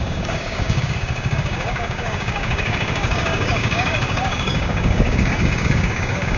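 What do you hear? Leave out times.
Outdoor background of indistinct voices over a steady low rumble.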